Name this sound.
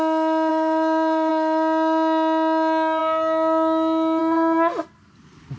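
conch shell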